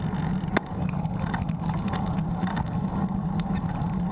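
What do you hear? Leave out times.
Steady wind rumble on a GoPro's microphone and tyre noise as a mountain bike rolls along an asphalt street, with a couple of brief knocks.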